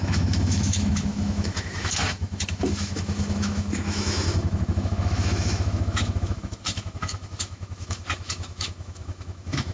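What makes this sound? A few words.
utility vehicle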